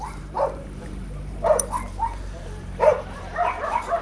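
German Shepherd dog making several short vocal sounds, each a fraction of a second, spread through a few seconds, over a faint low hum.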